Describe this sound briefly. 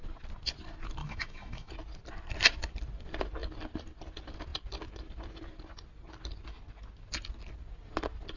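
Close-miked chewing and crunching of raw vegetables and rice.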